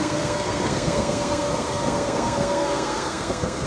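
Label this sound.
outboard motor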